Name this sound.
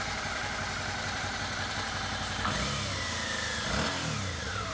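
motorcycle engine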